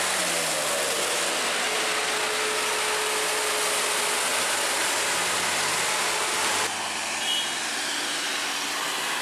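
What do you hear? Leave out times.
Heavy buses and trucks climbing a steep hill road, their engines labouring over the tyre and road noise.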